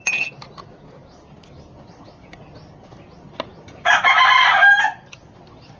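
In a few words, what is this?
rooster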